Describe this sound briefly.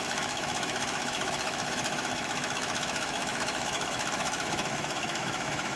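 JCB 3DX backhoe loader's diesel engine running steadily under load while the backhoe arm digs.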